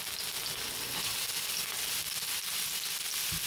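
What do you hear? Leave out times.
Sliced onions frying in a little hot oil in a frying pan: a steady sizzle with scattered small crackles and pops.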